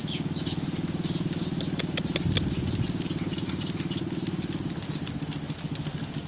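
A small engine running steadily with a fast, even pulse, with a few faint clicks about one and a half to two and a half seconds in.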